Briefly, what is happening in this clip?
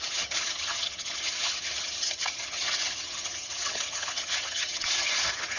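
Plastic bubble wrap crinkling and rustling as it is handled and unwrapped, with a few sharp crackles.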